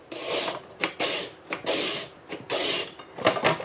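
A carrot pushed back and forth across a julienne mandoline slicer: about half a dozen scraping strokes as the blade shreds it into thin strips, coming quicker and shorter near the end.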